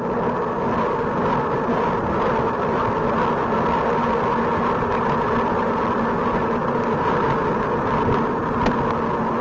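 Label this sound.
wind noise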